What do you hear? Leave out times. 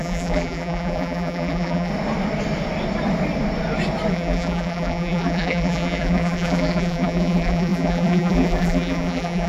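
Running noise inside a Meijō Line 2000 series subway car underway between stations: a steady rumble of wheels and running gear.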